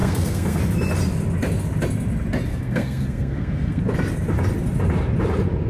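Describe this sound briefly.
Covered hopper freight cars rolling slowly past, with a steady rumble of the wheels and irregular clicking and clunking as the trucks cross rail joints.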